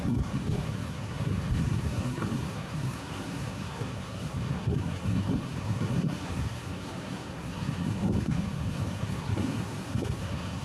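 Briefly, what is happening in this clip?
Irregular low rumbling, like wind buffeting the microphone, over a faint engine running.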